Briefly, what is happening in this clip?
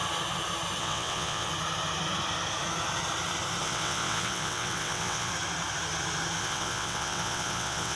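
Crawler bulldozer's diesel engine running steadily as it pushes earth, mixed with a working excavator. A high whine sits over the engine and rises a little in pitch late on.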